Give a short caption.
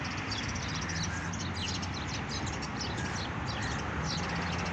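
Many birds chirping and calling in the trees, short high calls coming thick and fast over steady background noise.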